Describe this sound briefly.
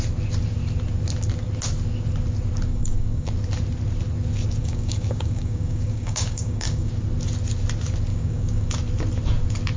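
Candy wrapper being handled, crinkled and picked open, in scattered sharp crackles and small tearing snaps.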